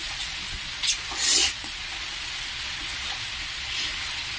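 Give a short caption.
Close-up eating sounds: fingers squishing and mixing rice with chicken curry on steel plates, and mouth sounds of eating. There are a few short, soft, wet noises.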